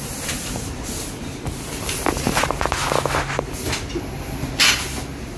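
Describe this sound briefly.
Scattered knocks and rattles from a kitchen cabinet being handled.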